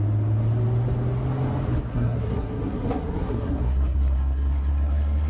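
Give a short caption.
A 1966 Chevrolet pickup truck's engine running on the road, heard from its open bed.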